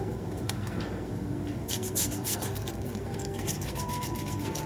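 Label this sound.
bird beak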